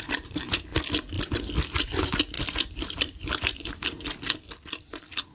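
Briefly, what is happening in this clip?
Close-miked eating sounds: chewing and slurping spicy beef short-rib soup off a spoon and from a small steel bowl, with a dense run of small wet clicks.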